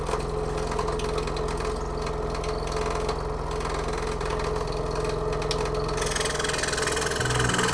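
Scroll saw running steadily as it cuts a hand-cut wooden jigsaw puzzle, a constant motor-and-blade hum; about seven and a half seconds in the low part of the hum shifts.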